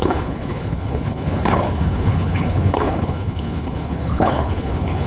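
Tennis ball struck back and forth by racquets in a baseline rally: four sharp hits about a second and a half apart. A low murmur runs under the hits, and crowd noise rises just before the end.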